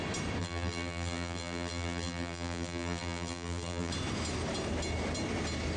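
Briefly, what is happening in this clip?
Freight train's covered hoppers and tank cars rolling past, a steady rumble and clatter of wheels on rail.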